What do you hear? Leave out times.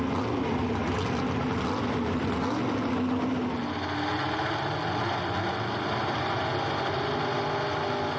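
Gasser drag cars' race engines revving at the starting line.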